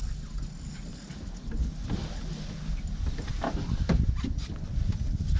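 Low rumble of wind and handling noise on the microphone, with a few soft knocks.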